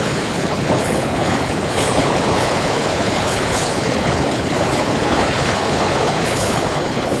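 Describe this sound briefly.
A freight train of autorack cars passing close by: a loud, steady rumble and rattle of steel wheels on the rails, with a few brief high-pitched squeaks from the wheels.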